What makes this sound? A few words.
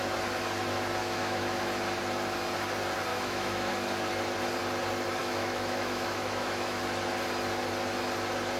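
washing machine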